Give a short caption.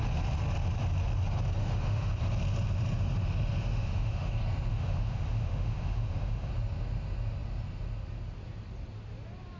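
Mirage Volcano eruption show: a loud, deep, steady rumble.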